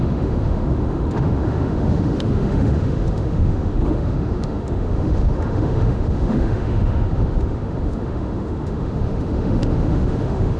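Steady outdoor wind-and-sea noise rumbling on the microphone, with a few faint ticks and clicks from handling the hooks and bait.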